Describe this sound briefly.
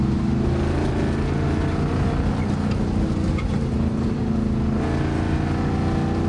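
4x4 vehicle's engine heard from inside the cab while driving fast over dirt, the revs rising and falling again and again as it accelerates and shifts, over a steady rush of road and wind noise.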